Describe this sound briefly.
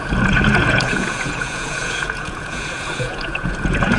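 Underwater sound of a scuba diver's regulator breathing.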